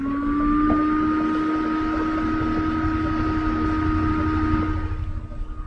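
A steady machine whir with a whine, rising in pitch as it starts up and then holding steady, easing off near the end.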